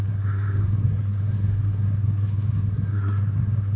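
A steady low background hum, with faint soft rustles about half a second in and again about three seconds in.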